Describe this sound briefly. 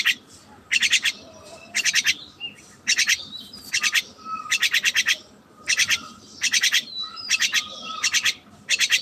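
Jungle myna calling from a hand perch.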